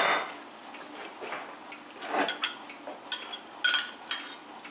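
A metal spoon clinks against a ceramic bowl several times in the second half while someone eats, each clink short and ringing. Right at the start there is a short, loud noise.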